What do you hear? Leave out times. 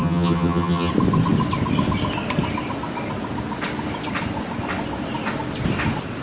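Riverside ambience: scattered short bird chirps over a low background hum.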